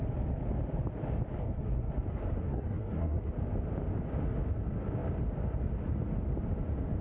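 Wind rushing steadily over the microphone of a camera on a moving motorcycle, blended with the bike's running and road noise.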